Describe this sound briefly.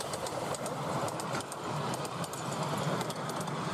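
A 10¼-inch gauge miniature steam locomotive and its carriages passing close by, with a dense run of sharp clicks and clatter.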